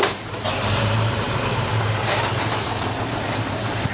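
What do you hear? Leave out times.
Truck engine idling with a steady low hum.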